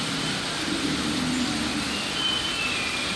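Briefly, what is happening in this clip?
Steady low background rumble with a few faint, short high-pitched chirps.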